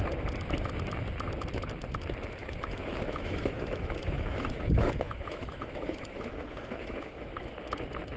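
Mountain bike riding on snow-covered singletrack: the tyres crunch through snow while the bike rattles and clicks over the rough trail, with one hard knock about four and a half seconds in.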